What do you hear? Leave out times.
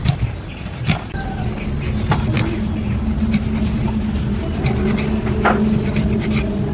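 Cleaver knocking and tapping on a wooden chopping board as it scores and cuts through a fish.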